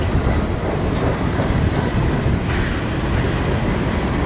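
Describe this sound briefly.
Freight train of tank cars and covered hoppers rolling past on a curve.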